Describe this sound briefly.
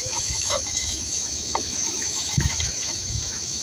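Knife cutting rolled dough into noodle strips on a cutting board.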